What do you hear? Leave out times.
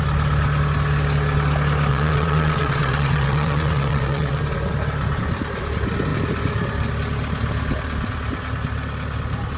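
Diesel engine of a Kubota tracked combine harvester running steadily.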